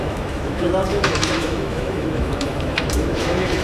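A few sharp clicks from a carrom board, the striker knocking into the wooden carrom men: two about a second in and one near three seconds, over faint murmured voices.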